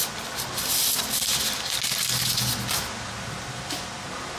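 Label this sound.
foil wrapper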